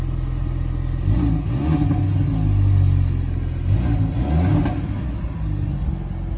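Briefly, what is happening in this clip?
Ford Bronco's 2.3-litre EcoBoost four-cylinder cold-starting.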